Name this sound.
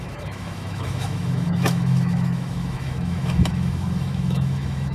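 engine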